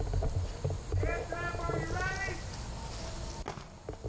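Distant voices talking or calling over a low rumble, with one sharp click about three and a half seconds in.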